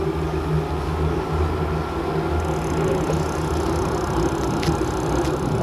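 Riding noise of a bicycle on an asphalt road: a steady rolling hum with wind on the camera's microphone, growing louder near the end.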